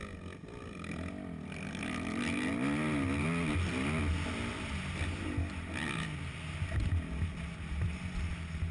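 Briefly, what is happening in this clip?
Yamaha YZ250F four-stroke single-cylinder dirt bike engine revving up and down as the bike is ridden around a motocross track, the throttle opening and closing through the turns, with several quieter off-throttle dips. Wind buffets the helmet-mounted microphone and the ride adds frequent knocks.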